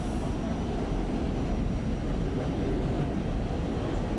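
Train running, a steady loud rumble of wheels and car noise with no break.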